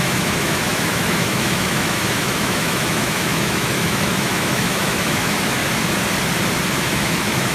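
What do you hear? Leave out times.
Steady, even rushing hiss of an indoor swimming pool hall, with the water moving in the pool.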